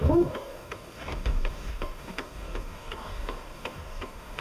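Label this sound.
dog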